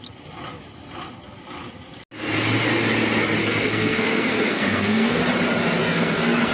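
A motor vehicle engine running loud and steady. It starts abruptly about two seconds in, after a quieter stretch.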